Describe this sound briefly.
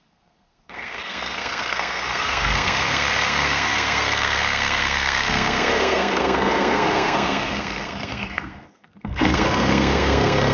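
Corded electric power saw cutting through the plastic wall of an IBC tote bladder, running in three long stretches.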